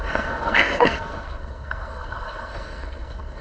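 Lake water splashing around a swimmer wading and dipping, with two short splashes a little over half a second in.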